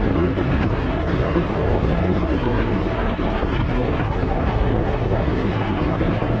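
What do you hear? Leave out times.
Steady wind buffeting on the microphone over a Can-Am Ryker 900's three-cylinder engine running at an even speed while riding.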